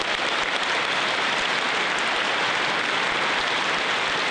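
A large crowd of school pupils applauding, a dense, steady clapping.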